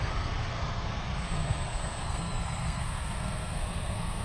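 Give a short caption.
A steady, loud low rumble with an even hiss over it, unchanging throughout.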